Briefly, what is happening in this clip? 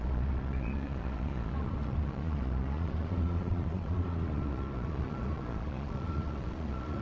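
Street traffic noise: a steady low rumble of passing vehicles.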